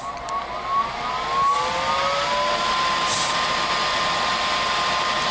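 Air Venturi RovAir compressor powering up after being switched to AC, its fan spinning up: a whine that rises in pitch over about two seconds, then settles into a steady hum with hiss. A brief hiss comes about three seconds in.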